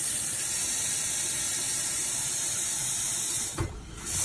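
Kitchen faucet running water into a rotary tumbler drum standing in a steel sink: a steady hiss. Near the end there is a single knock as the faucet handle is worked, and the flow briefly drops out before running again.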